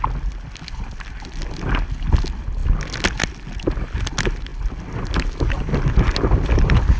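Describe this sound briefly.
Water splashing and rushing right at a surfboard-mounted camera, with heavy wind buffeting on its microphone.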